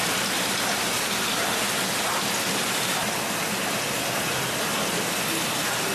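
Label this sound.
aquarium filter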